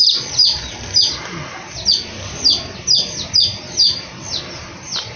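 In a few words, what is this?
bird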